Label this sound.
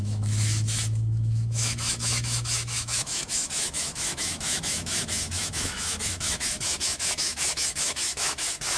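sandpaper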